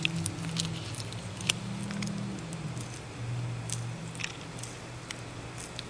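Merauke blue-tongued skink chewing and biting leafy greens, with irregular sharp, wet clicks and crunches as its jaws snap on the leaves.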